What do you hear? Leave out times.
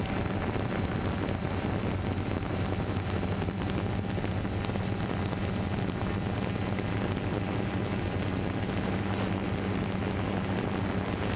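Multirotor drone's motors and propellers running steadily in flight: a constant low buzzing hum heard from the drone's own camera, with some wind noise on the microphone.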